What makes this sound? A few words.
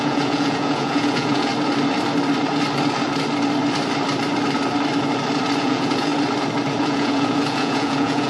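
blender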